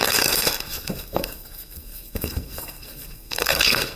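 A deck of tarot cards being shuffled by hand, two loud bursts of rapid card riffling and rustling, one right at the start lasting under a second and another near the end, with softer card rustles between.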